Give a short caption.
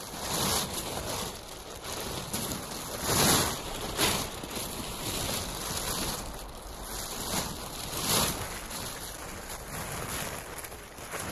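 Green plastic tarpaulin being shaken out and flung over a shelter frame: repeated flapping, rustling whooshes.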